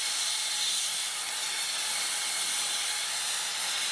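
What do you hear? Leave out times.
Brazing torch flame hissing steadily while held on a copper tube past cherry red, overheating the copper until the tube end melts.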